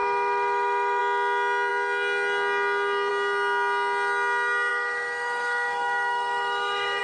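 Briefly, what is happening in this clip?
A car horn sounding continuously on two steady notes, loud and unbroken.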